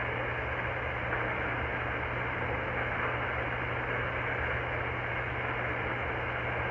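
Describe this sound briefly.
Steady static hiss from an Icom R30 receiver in lower-sideband mode on 27.385 MHz, with a low steady hum underneath. It is the band noise of an idle CB sideband channel with no station transmitting.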